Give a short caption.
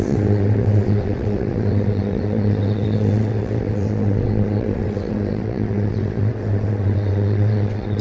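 Roadside traffic.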